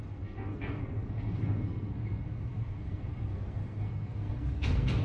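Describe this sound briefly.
Steady low rumble resonating inside a long vaulted pedestrian tunnel.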